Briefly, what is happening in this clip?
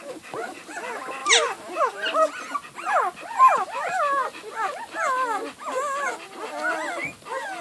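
Two-day-old puppies squeaking and whimpering: many short, overlapping calls that rise and fall in pitch.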